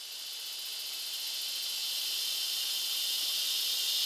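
Chorus of insects at dusk: a steady, high-pitched drone that swells steadily louder.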